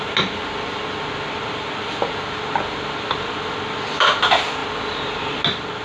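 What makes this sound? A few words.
stirring pot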